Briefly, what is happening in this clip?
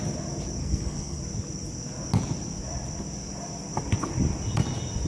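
Basketball bouncing on a hard outdoor court.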